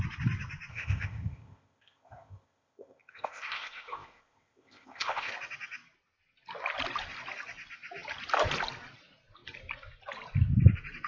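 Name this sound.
wading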